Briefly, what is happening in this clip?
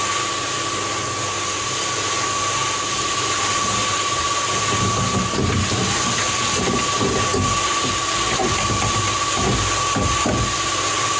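Electric cement mixer running, its turning drum of wet concrete giving a steady rumble with a constant motor whine. Knocks and scraping clatter join in as the mix is tipped out into a steel wheelbarrow.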